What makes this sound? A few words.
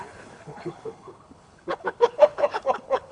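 laughter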